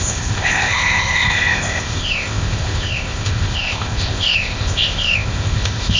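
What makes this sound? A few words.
rooster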